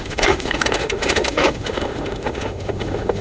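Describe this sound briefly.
Trolley jack being rolled and positioned under a vehicle.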